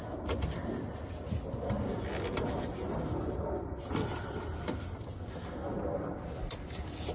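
Gloved hands working the plastic quick-connect hose fittings onto the ports of an EVAP charcoal canister: handling and rubbing noise with a few light clicks, then one sharp snap near the end as a fitting clicks into place.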